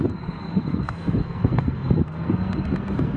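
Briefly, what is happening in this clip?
Lexus IS300's inline-six engine working hard through an autocross cone course.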